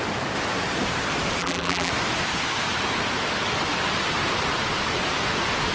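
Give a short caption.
Rushing water of a waterfall cascading over granite rock, a steady, even hiss.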